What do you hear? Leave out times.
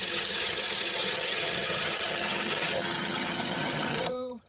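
Cordless drills running under load, driving long timber screws into log fence braces.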